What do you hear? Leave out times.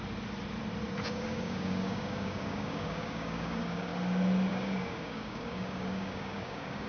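Street traffic.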